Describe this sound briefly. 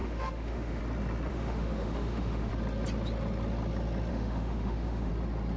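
Komatsu D20P bulldozer's diesel engine running steadily, with a few sharp knocks or clanks at irregular moments.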